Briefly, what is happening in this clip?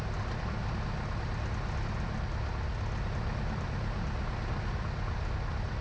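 Beechcraft Musketeer's four-cylinder piston engine and propeller running steadily, a constant low drone heard inside the small cockpit.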